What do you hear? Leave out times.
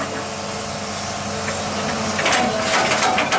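A diesel engine runs steadily while a Hitachi Zaxis 210 excavator's steel tracks clank and grind on a low-bed trailer's ramps and deck as it drives aboard.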